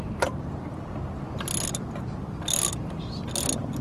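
Ratchet wrench with a spark-plug socket clicking in short bursts, three times in the second half, as spark plugs are backed out of an air-cooled aircraft engine's cylinders.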